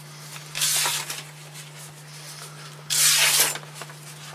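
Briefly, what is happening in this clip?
Large Bowie knife slicing through stiff, heavy paper.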